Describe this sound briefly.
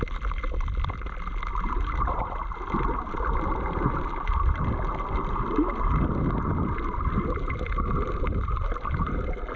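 Muffled underwater water noise picked up by an action camera just below the surface: steady sloshing and gurgling with a low rumble, and a couple of louder knocks.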